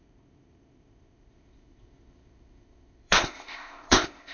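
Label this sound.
shotgun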